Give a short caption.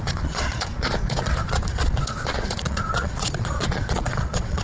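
Rapid, light footsteps of trainers on a rubberised athletics track as a runner steps quickly through an agility ladder.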